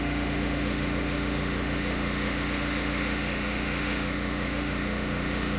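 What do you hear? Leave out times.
Pressure washer running steadily.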